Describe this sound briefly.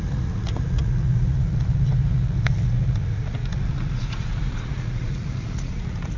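Vehicle engine idling, heard from inside a car's cabin.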